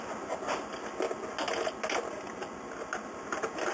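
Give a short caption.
Bubble wrap rustling as it is pulled off a small clock, with irregular clicks and taps from the clock case being handled and wiped.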